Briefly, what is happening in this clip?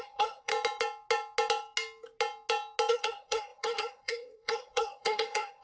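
Cowbell sample played solo in a quick, syncopated repeating pattern. Each hit is a sharp metallic clank with a short ringing decay.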